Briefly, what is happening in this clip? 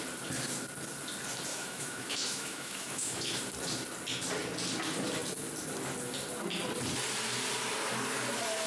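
Running water in a tiled bathroom.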